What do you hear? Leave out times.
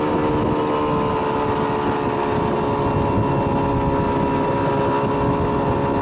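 A small motorboat's engine running steadily under way, with wind and water noise.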